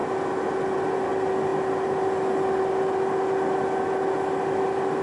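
Inside a moving Ou Main Line local train: a steady running rumble with a steady whine that stops near the end.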